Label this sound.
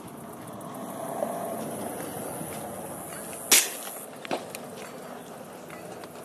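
pistol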